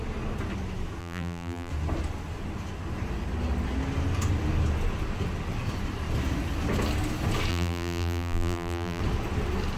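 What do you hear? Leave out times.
A city bus driving, heard from inside the cabin: a steady low engine and road rumble.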